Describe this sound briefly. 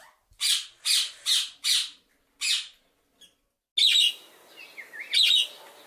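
Budgerigars calling.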